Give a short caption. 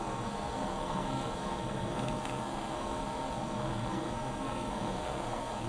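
A steady machine-like hum made of several fixed tones over a background hiss.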